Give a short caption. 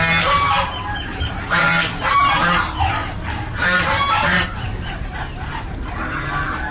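Chickens clucking in a series of loud calls.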